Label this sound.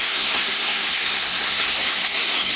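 frying food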